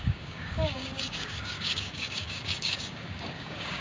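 Knife blade scraping scales off a large fish in a fast run of short, rasping strokes that thin out near the end.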